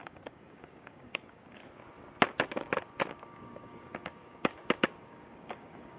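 A scattered run of sharp, short clicks and taps over a faint hiss, bunched about two seconds in and again around four and a half seconds in.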